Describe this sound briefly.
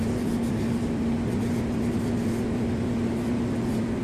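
Steady hum of running machinery with one strong, even tone.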